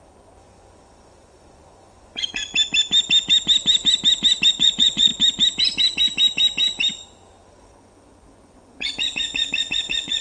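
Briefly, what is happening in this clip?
Female osprey giving alarm calls.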